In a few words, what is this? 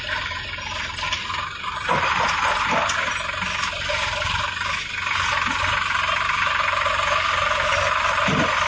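tractor engine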